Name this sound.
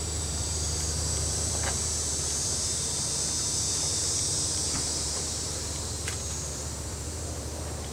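insects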